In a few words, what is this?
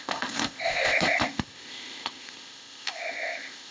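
watch bracelet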